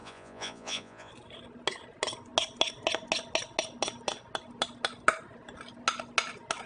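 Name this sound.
mixing bowl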